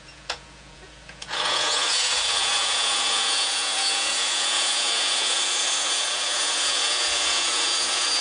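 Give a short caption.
Table saw cutting through a hardwood board.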